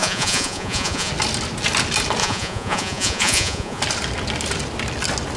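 Footsteps crunching on paving and gravel, an irregular scatter of short clicks and crunches that thins out toward the end.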